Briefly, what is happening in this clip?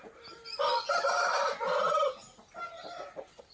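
Aseel roosters crowing.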